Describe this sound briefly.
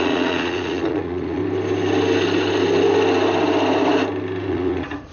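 Wood lathe running while a turning chisel cuts a spinning wood blank: a steady motor hum under a scraping, hissing cut.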